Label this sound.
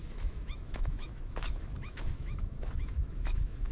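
footsteps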